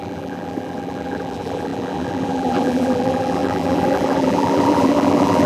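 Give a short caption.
Trenord push-pull regional train passing close by: coaches.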